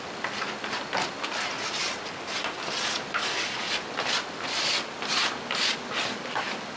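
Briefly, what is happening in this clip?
Hands rubbing and handling a sheet of pastel sandpaper.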